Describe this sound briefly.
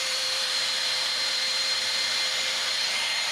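Cordless drill spinning a foam buffing pad against a plastic headlight lens.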